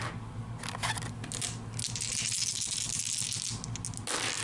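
A small handful of board-game dice clicking as they are gathered up, then rattling as they are shaken in the hand for about a second and a half, with a short clatter near the end.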